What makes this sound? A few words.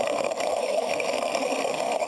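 flowing water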